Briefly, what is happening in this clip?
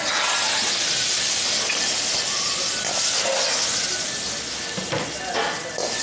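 Freshly tossed chilli chicken being served hot from the pan onto a plate: sizzling, with a metal ladle scraping and a few short knocks.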